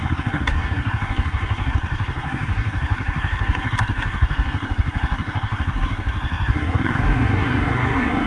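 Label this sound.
ATV engine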